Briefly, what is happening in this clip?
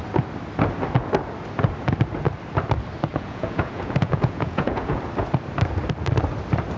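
Large fireworks display.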